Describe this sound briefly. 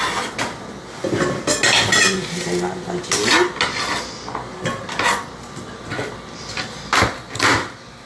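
Chef's knife chopping bell peppers on a plastic cutting board: irregular sharp knocks of the blade against the board, a few of them much louder.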